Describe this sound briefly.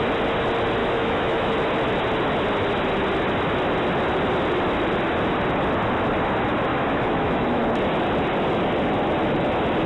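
Wind rushing hard over the microphone on an E-flite P-47D Thunderbolt electric RC model, with the model's motor and propeller hum underneath, falling slowly in pitch.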